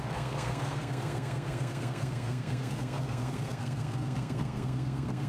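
Pickup truck engine running steadily and loud, a low drone under a steady hiss.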